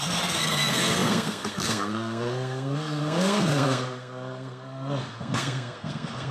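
Rally car accelerating hard past at full throttle, its engine pitch climbing and cutting back sharply at gear changes about one and a half and three seconds in, with several sharp cracks.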